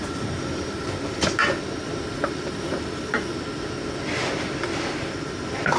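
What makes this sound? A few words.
stirring pot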